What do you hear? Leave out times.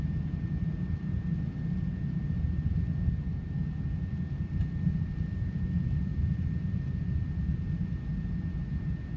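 Cabin noise of an Airbus A380-800 at takeoff thrust, lifting off and climbing out: a loud, steady deep rumble of its four jet engines and the airflow, heard from inside the cabin.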